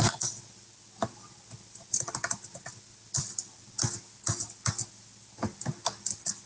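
Typing on a computer keyboard: light, irregular keystroke clicks, sometimes several in quick succession, with short gaps between.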